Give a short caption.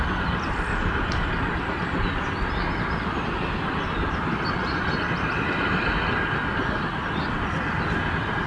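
Avonside saddle-tank steam locomotive hauling a rake of vintage six-wheel coaches, a steady rumble of the train on the move.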